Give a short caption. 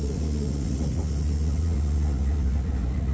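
Vehicle engine fitted with a new intake, idling steadily.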